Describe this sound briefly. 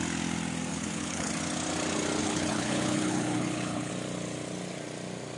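Motorcycle engines running on the road close by. The engine sound swells early.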